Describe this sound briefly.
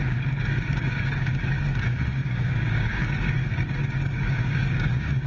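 Dirt-track micro stock race car's engine running hard on the track, heard from inside the car.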